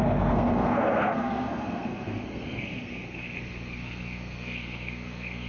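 A car passes close by, loud at first and fading over about two seconds. Birds then chirp over a quiet rural background with a steady low hum.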